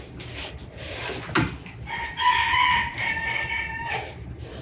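A rooster crowing once, a steady call of about two seconds starting a little past the two-second mark. It is preceded by a single sharp click, the loudest moment, about one and a half seconds in, with soft taps of hands on dough throughout.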